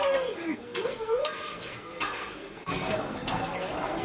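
Metal spatulas scraping and clicking on a steel teppanyaki griddle as rice is worked on the flat-top. A voice exclaims briefly in the first second or so.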